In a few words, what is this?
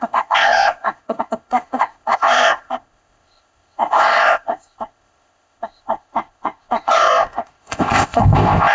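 chicken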